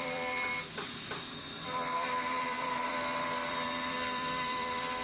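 Five-axis CNC mill's spindle running a cutter that is porting a Suzuki Hayabusa cylinder head, with flood coolant spraying: a steady machine whine of several tones over a hiss, which briefly dips about half a second in.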